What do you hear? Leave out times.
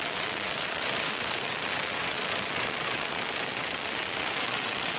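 Small inboard engine of a motorized bangka running steadily under way, driving its propeller shaft, with water rushing past the hull.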